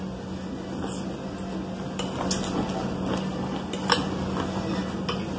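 Metal fork clicking and scraping against a salad bowl as it picks up salad: a few light clicks starting about two seconds in, the loudest about four seconds in.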